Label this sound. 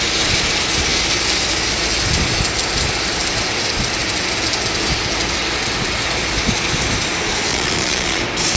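welding arc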